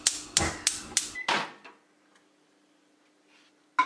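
Gas stove burner igniter clicking rapidly, about three sharp clicks a second for a second and a half, ending in a short whoosh. A faint low hum carries on after it.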